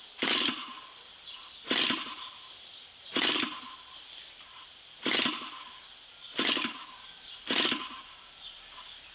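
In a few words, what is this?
model engine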